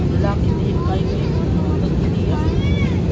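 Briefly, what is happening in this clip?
Airliner cabin noise in flight: a loud, steady, low rumble that never changes in level. Voices come and go over it.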